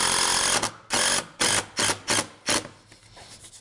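Cordless impact driver driving a construction screw through a door jamb into the framing. It runs once for nearly a second, then gives about five short trigger pulses, two or three a second, setting the screw head flush.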